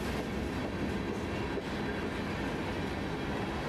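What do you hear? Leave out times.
Freight train cars rolling past, steel wheels clattering steadily over the rails.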